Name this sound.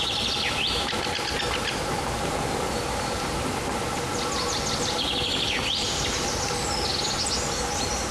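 songbird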